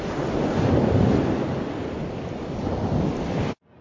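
Strong wind buffeting the microphone outdoors, a rushing noise that swells and falls, cut off abruptly a little past three seconds in, leaving a much quieter steady background.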